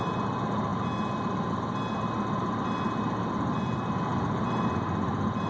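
Car engine idling steadily, heard from inside the cabin, with coolant at about 213°F, just short of the temperature at which the electric cooling fan switches on, so the fan is not yet running.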